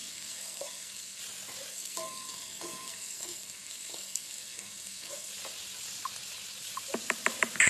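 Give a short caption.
Diced chicken breast frying in a stainless steel pan with a steady sizzle.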